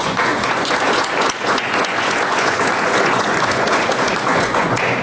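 Audience applauding, a dense run of clapping that fades out near the end.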